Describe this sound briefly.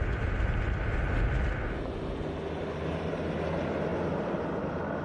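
Land Rover Defender 4x4 driving across a salt flat: steady engine and tyre noise.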